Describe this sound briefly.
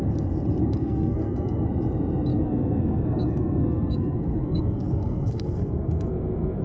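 Steady low rumbling noise.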